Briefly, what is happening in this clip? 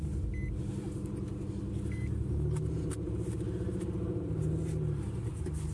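Infiniti V6 engine idling close by, a steady low rumble whose note swells slightly a couple of times.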